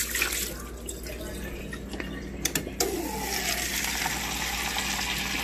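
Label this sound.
water dispenser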